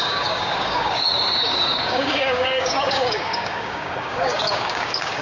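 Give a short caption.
Basketballs bouncing on a hardwood-style indoor court with repeated dribbles and sneakers squeaking, amid voices of players and onlookers, all echoing in a large hall.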